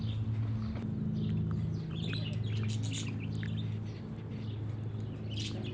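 Small birds chirping, with the scattered clicks and crunches of a basset hound puppy gnawing a dry stick, over a low steady hum.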